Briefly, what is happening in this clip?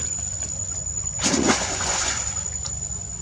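Water splashing and sloshing as a long-tailed macaque swims and dives in a pond.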